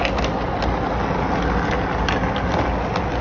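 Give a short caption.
Electric model train running on its track: a steady rolling rumble from the wheels and motor.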